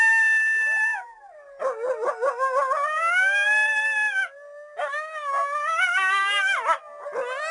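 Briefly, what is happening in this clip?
Coyotes howling: a run of long, wavering howls that rise and fall in pitch, separated by short breaks.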